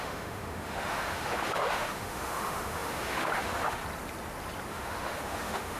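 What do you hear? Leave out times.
Water waves washing against a shore: a steady hiss with a few gentle surges that rise and fall.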